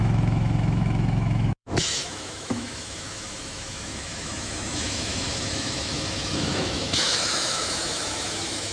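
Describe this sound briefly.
A hammer striking a steel chisel on a stone block, a series of sharp strikes.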